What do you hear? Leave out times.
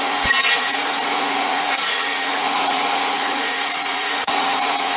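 Table saw running steadily, its blade set low, taking repeated short passes through a plywood board on a crosscut sled to clear a 10 mm deep recess.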